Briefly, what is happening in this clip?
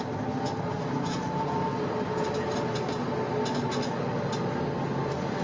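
Cabin noise inside a Heuliez GX417 articulated city bus under way: the drivetrain drones steadily with a whine, while the body and fittings rattle and click.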